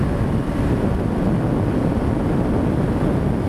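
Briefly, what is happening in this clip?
Wind rushing over the microphone of a motorcycle at about 160 km/h, with the Honda CBR500R's parallel-twin engine running steadily underneath. The rush is a continuous loud noise with no breaks.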